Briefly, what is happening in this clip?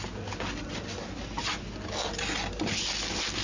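Cardboard boxes handled with light taps and scrapes.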